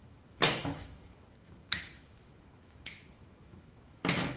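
Four sharp clicks and clacks about a second apart, from small craft tools being handled and set down on a tabletop: spring thread snips cutting the string and a plastic lighter.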